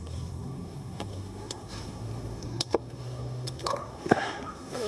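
Homemade stainless-steel hive tool prying at a stuck box of a stacked hive: a handful of sharp clicks and cracks over a low steady hum. Near the end honeybees start buzzing close by.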